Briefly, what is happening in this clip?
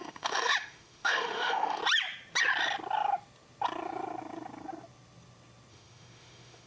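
Chihuahua puppies barking and growling.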